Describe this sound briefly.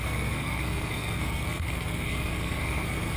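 Steady engine drone of a jump aircraft, heard from inside its cabin.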